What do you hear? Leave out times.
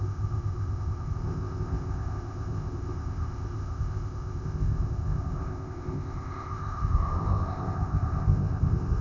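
Motorcycle riding: a steady low rumble of engine and wind on the bike's camera microphone.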